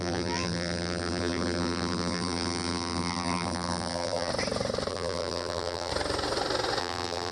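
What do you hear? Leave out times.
Helicopter flying low nearby.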